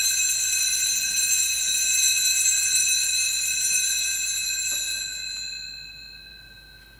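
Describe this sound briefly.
Altar bells rung continuously at the elevation of the consecrated host.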